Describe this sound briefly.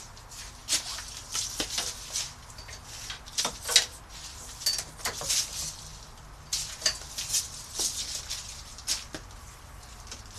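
Someone handling small objects out of view: scattered light clicks, taps and rustles at an irregular pace.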